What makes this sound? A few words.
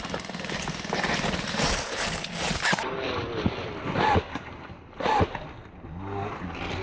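airsoft gun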